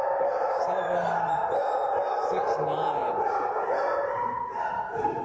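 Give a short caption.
Dogs barking in a shelter kennel, among them a white short-coated dog at the chain-link front of its run, making a loud, nearly unbroken din.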